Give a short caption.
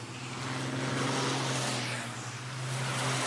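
Diesel race trucks running hard on a circuit, their engines giving a steady low drone. The sound swells and fades several times as trucks pass.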